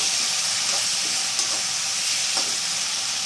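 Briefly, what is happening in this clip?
Potato slices sizzling steadily in hot oil in an iron kadhai, being stirred with a metal spatula that knocks against the pan a few times.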